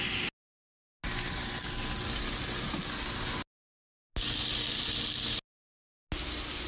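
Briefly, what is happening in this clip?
Milk tea heating in a saucepan on the stove, giving a steady simmering hiss.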